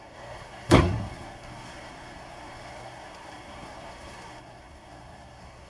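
A single loud bang against a pickup truck about half a second in, dying away within half a second. A faint steady hum runs under it and stops about four seconds in.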